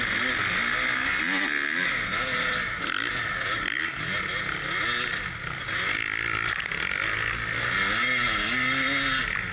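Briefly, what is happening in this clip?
Dirt bike engines revving up and down as the bikes are ridden through snow, the pitch repeatedly climbing and falling.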